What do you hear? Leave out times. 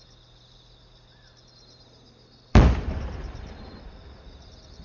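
Aerial firework shells bursting overhead.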